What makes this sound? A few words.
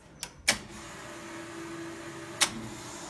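pump motor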